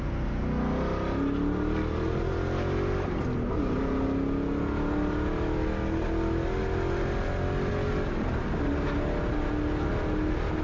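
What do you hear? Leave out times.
A 2004 Mustang GT's V8, heard from inside the cabin through a new Borla ATAK cat-back exhaust with a catless X-pipe, running steadily at cruise.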